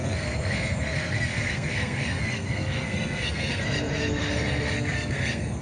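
Rose-ringed (Indian ringneck) parakeet giving a rapid series of short, repeated calls, about three a second, that stop near the end. A steady low rumble runs underneath.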